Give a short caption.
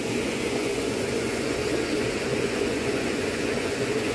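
Steady rushing background noise with a fainter hiss above it, unchanging throughout.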